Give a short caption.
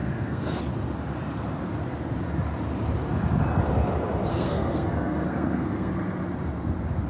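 Road traffic passing on a multi-lane road: a steady low rumble of tyres and engines.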